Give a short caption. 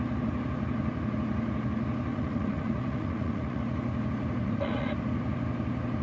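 A truck engine idling steadily, a low, even hum that does not change.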